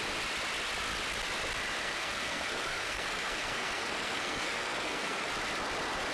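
Search-and-rescue helicopter hovering with its cabin door open: a loud, steady rush of rotor and turbine noise with a faint high whine.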